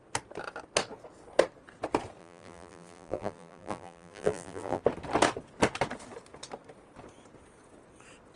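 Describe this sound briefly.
Scattered plastic clicks, snaps and knocks of a split air conditioner indoor unit's front cover being pried open with a screwdriver and handled.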